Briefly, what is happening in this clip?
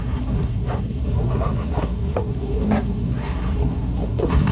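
Light, irregular scratching and clicking from hand work, over a steady low hum.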